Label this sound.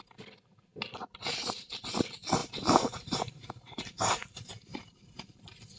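eating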